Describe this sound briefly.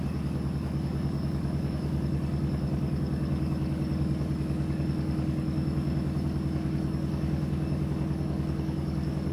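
Gorenje SensoCare washing machine running a service-mode test: the drum turns steadily with water swirling inside, giving a steady motor hum and a faint high whine that creeps slightly higher.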